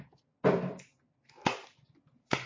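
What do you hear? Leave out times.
Plastic shrink wrap on a sealed hockey card box crinkling and crackling as the box is handled.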